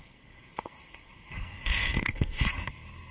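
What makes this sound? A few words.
motorcycle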